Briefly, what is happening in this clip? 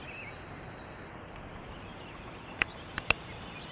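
Rural tropical outdoor ambience: a steady high insect drone with scattered bird calls, some of them harsh.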